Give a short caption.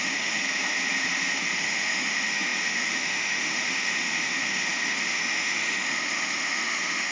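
Large horizontal band sawmill running and sawing a log, a steady mechanical noise with a high-pitched whine from the blade.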